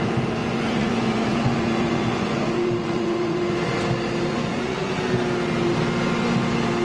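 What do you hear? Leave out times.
Diesel engine of a wheel loader running as it drives slowly past, a steady engine drone with a few held tones.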